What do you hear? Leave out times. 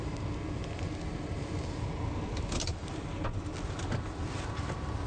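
Ford pickup truck's engine running as the truck pulls up and stops.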